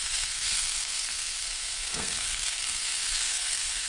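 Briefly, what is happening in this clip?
Shredded cabbage and onion sizzling in oil in a cast iron skillet as they brown, stirred and turned with a spatula. The spatula scrapes and knocks against the pan a few times.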